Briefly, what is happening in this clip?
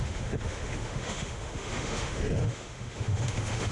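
Small sea waves washing and lapping among shoreline rocks.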